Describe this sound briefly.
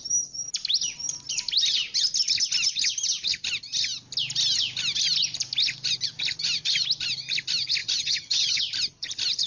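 Bar-winged prinia (ciblek) singing vigorously.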